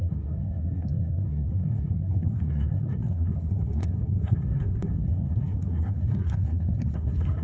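Car cabin noise while driving over a rough, gravel-strewn street: a steady low rumble of engine and tyres, with a few sharp clicks about three and a half and four and a half seconds in.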